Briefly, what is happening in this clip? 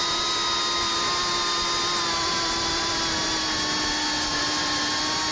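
FPV quadcopter's brushless motors and propellers whining as one steady, high buzz.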